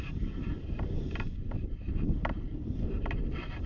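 Airflow buffeting the microphone of a selfie-stick action camera on a tandem paraglider in flight, a loud gusty rumble, with a few short sharp clicks scattered through it.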